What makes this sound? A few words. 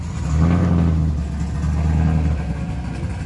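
truck engine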